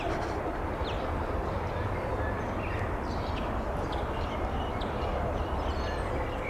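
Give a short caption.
Outdoor ambience: a steady background hiss with short bird chirps and tweets here and there.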